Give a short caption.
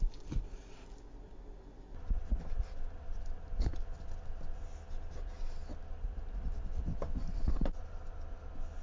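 Cleaver chopping boneless chicken thighs into bite-sized pieces on a wooden cutting board: irregular knocks of the blade meeting the board as it cuts through the meat.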